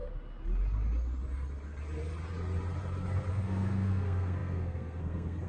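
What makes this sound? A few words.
bus engine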